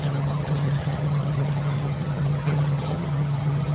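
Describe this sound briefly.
Steady low mechanical hum, like a fan or motor running, with a few faint clicks.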